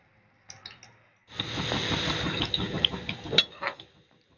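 Bathua-leaf pakoras deep-frying in hot oil in a metal kadhai, sizzling steadily after starting abruptly about a second in. A few sharp clicks of a spoon against the pan sound over the sizzle.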